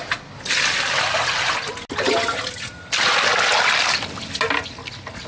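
Water poured from a plastic dipper over a whole raw chicken in a steel basin of water, twice, the second pour louder and longer, then lighter splashing as hands rub the chicken in the water.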